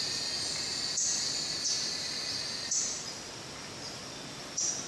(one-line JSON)
{"title": "bird's soundscape and wind noise in trees, São Sebastião da Grama - SP, Brasil - bird's soundscape and wind noise in trees", "date": "2022-04-09 10:32:00", "description": "This soundscape archive is supported by Projeto Café Gato-Mourisco – an eco-activism project host by Associação Embaúba and sponsors by our coffee brand that’s goals offer free biodiversity audiovisual content.", "latitude": "-21.74", "longitude": "-46.69", "altitude": "1239", "timezone": "America/Sao_Paulo"}